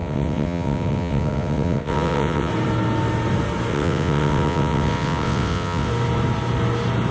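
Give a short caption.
Engine of a large mobile boat hoist (travel lift) running steadily while it carries a shrimp boat, a low drone with a held whine above it.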